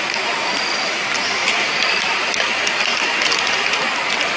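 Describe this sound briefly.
Outdoor forest ambience: a steady high hiss with scattered sharp clicks and ticks.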